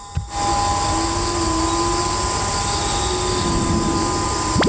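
North Korean loudspeaker noise broadcast across the border, a loud steady drone of several held tones that sets in suddenly about half a second in. A quick sweep in pitch cuts through it near the end.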